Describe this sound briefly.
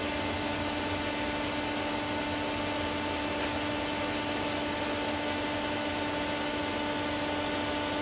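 Pusher furnace machinery running with a steady electric hum, a constant pitched drone over even noise.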